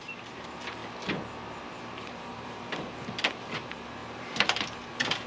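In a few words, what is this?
truck tailgate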